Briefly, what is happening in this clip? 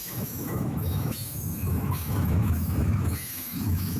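Norfolk Southern double-stack intermodal well cars rolling past at close range: a loud, steady rumble of steel wheels on rail.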